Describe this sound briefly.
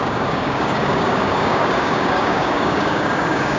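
Diesel truck engine running steadily.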